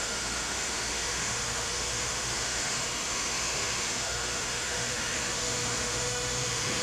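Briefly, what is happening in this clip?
Gas-fired cotton candy machine running empty: the motor spins the heating head with a steady whirr and low hum while the gas burner hisses, under test for spin and flame setting.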